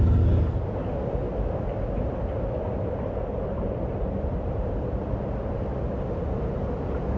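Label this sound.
model engine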